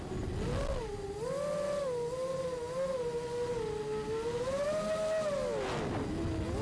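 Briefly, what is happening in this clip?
FPV quadcopter's brushless motors and propellers whining as heard from its onboard camera, the pitch rising and falling constantly with the throttle.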